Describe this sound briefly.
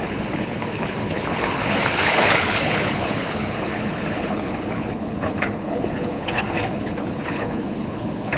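JCB 3DX backhoe loader's diesel engine running steadily under load while the backhoe bucket digs into stony ground, with scattered sharp knocks and clatters of the bucket striking and breaking rock.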